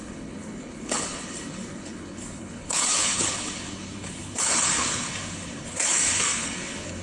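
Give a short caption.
Badminton rackets striking a shuttlecock in a doubles rally.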